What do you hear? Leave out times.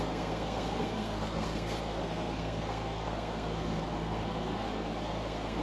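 A small fishing boat's engine running steadily under way, a constant low drone with wind and water rushing over it.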